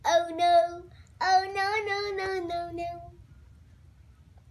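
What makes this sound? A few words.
child singing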